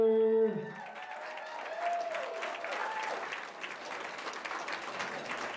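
Audience applauding, starting about half a second in as an announcer's long, drawn-out call of a name ends.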